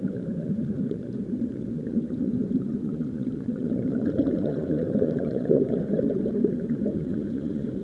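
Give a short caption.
Muffled, steady underwater rumble and bubbling as air vents from sea-walk diving helmets, heard through an action camera's waterproof housing.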